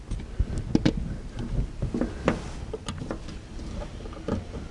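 Scattered small clicks and knocks of hands fitting the ignition king lead, the high-tension lead from coil to distributor, with a few sharper clicks spread irregularly through.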